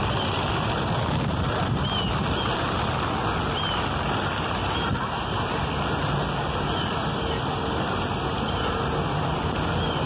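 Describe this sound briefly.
Outdoor city-park ambience.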